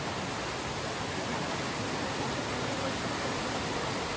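Small mountain stream rushing over rocks: a steady, even rush of water.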